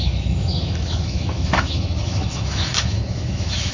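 Outdoor ambience: birds chirping now and then over a low steady rumble, with a few brief sharp rustles from the pages of a large picture book being handled and turned, the loudest about three seconds in.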